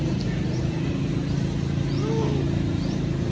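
A motor vehicle engine idling steadily, a constant low hum, with a faint, short high chirp repeating about once a second.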